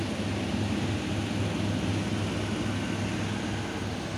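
A steady machine hum and hiss with a regular low throb.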